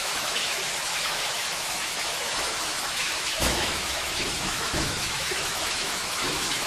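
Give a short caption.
Steady patter and hiss of water inside a flooded mine tunnel, like rain.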